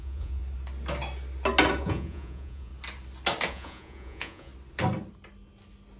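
Knocks and clatter of a wooden broom handle being lifted out from a corner, the loudest about two seconds in, then a single sharp knock about five seconds in as a cupboard door is opened.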